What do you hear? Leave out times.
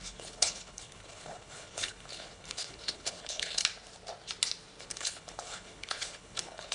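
A sheet of paper being folded and creased by hand, with irregular rustling, crinkling and sharp little clicks as the folds are pressed flat.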